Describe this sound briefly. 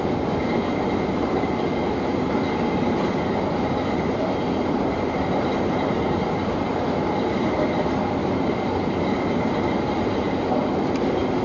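Train car running, heard from inside the cabin: a steady rumble with a faint high, even whine above it.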